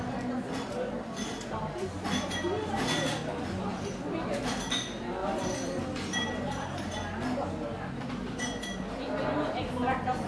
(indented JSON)
{
  "title": "Aalst, België - Into the bar",
  "date": "2019-02-23 11:30:00",
  "description": "Into the Café Safir. A busy atmosphere, with many elderly people having a good time at lunchtime.",
  "latitude": "50.94",
  "longitude": "4.04",
  "altitude": "14",
  "timezone": "GMT+1"
}